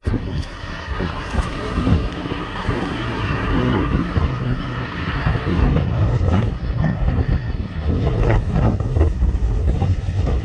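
Wind buffeting the camera's microphone in a loud, uneven low rumble, over the noise of street traffic.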